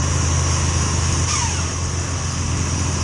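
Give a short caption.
Steady engine noise while riding uphill at speed, with a Scania 380 double-decker coach's diesel running just ahead, plus wind and road noise.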